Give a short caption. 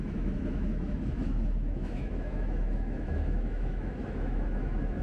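New York City subway N train running along the track: a steady, loud rumble with a faint high whine above it.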